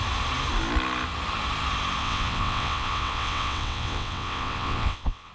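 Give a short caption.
Motocross bike engine running hard on track under a heavy low rumble, its pitch wavering as the throttle changes.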